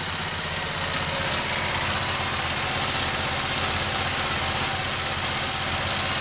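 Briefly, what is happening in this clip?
Home-built 24-volt generator running steadily: a small gas engine belt-driving an alternator, holding an even speed.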